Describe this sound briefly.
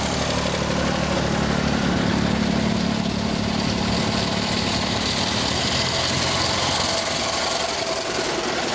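Vintage tractor engines running as a procession of tractors drives past one after another, a steady mechanical drone with no gaps.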